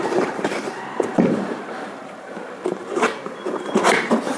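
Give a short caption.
Cardboard box being handled and opened: a few knocks and thumps against it.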